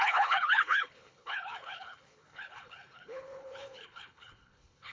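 Small dogs yapping and yipping in quick high-pitched bursts, loudest in the first second and quieter after, with one short held whine about three seconds in.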